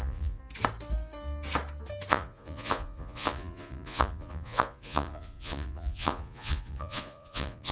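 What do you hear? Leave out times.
Chef's knife slicing Korean radish into thin flat pieces on a wooden cutting board.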